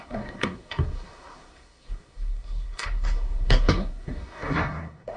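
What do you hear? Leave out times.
Hands handling and fitting the parts of a sliding carriage on steel rods: sharp knocks and clicks of block housings, a star knob and a metal tool set down on the bench.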